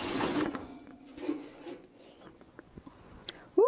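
Kitchen handling noises at an open oven: a brief rush of noise at the start, then a few scattered light clicks and taps. A voice starts just before the end.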